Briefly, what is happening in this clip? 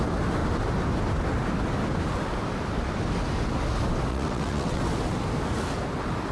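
Heavy surf in strong wind: a continuous rush of breaking waves with wind over it.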